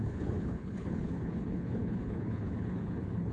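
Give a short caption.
Bolliger & Mabillard inverted steel roller coaster train running at speed: a steady low rumble of the wheels on the track mixed with wind buffeting the rider's phone microphone.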